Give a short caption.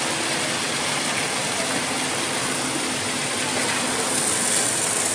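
Steady rush of running water, with faint voices murmuring underneath.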